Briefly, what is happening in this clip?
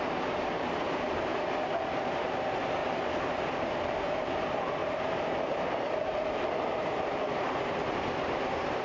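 Seoul Subway Line 2 train running, heard from inside the car: a steady, loud rumble of wheels on rail with a faint steady tone in it.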